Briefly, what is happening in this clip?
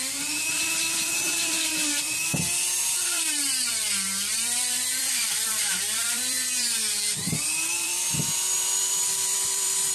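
Flex-shaft rotary carving tool running with a steady whine as its bit cuts into wood.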